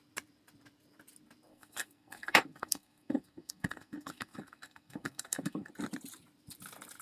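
Small plastic parts and circuit board of an LED bulb being handled and fitted together with tweezers and a small tool: scattered light clicks and taps, the sharpest about two seconds in.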